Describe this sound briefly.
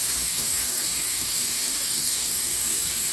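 Sliced red onion sizzling steadily in a frying pan on a gas stove, with an occasional sharp click.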